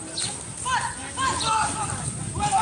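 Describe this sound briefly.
Several voices calling and shouting across an open football pitch.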